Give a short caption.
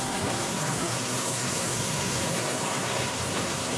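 John Deere 5310 tractor's three-cylinder diesel running steadily under load, driving a tractor-mounted combine harvester as it threshes and unloads grain. The sound is a constant low hum with a thin high whine that fades in and out.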